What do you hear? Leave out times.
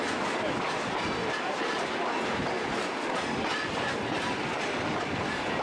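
Train wheels rolling on the track, heard from an open coach window, with a steady rattle and a quick run of clicking clacks over the rail joints.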